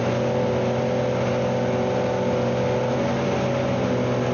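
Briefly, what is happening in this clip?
Lifted Dodge Ram pickup on tall mud tyres working through deep mud: its engine runs loud and steady at high revs under load, with the tyres churning mud and water.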